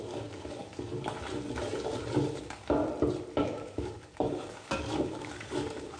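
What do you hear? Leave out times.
Metal spatula scraping and knocking around a steel wok in irregular strokes, over the sizzle of salted egg yolk, butter, dried prawns and garlic stir-frying as the yolk is cooked until it froths.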